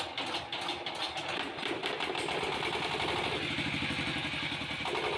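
Dongfeng 20 HP water-cooled hopper diesel engine, a single horizontal cylinder, starting up: irregular knocks at first, then about one and a half seconds in it fires regularly and settles into a fast, steady knocking run.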